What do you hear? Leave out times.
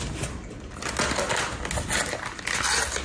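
Scattered soft crinkling, rustling and small snaps of black disposable gloves being peeled off the hands.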